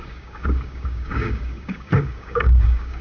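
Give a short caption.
Water splashing and rushing along a K1 sprint kayak as the paddler takes hard paddle strokes, with wind rumbling on the bow-mounted camera's microphone.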